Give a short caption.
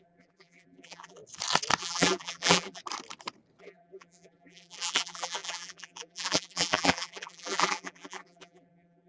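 Foil wrappers of 2010 Bowman Chrome retail baseball card packs being torn open and crinkled by hand.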